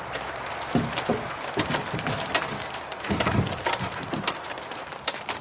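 Wooden top board of a window casing frame being handled and fitted onto its uprights: scattered light wooden knocks and scrapes, with a heavier thud about three seconds in.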